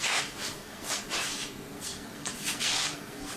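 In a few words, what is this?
welder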